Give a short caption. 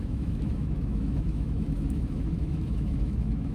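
Car driving along a wet road, heard from inside the cabin: a steady low road and engine rumble.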